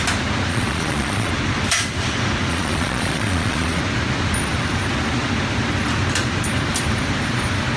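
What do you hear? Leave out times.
Steady low rumble of an indoor shooting range's background noise.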